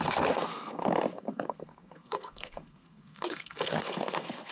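Irregular water splashes and wooden knocks around a small rowing boat, about seven short hits, as handfuls of boilies are scattered into the lake.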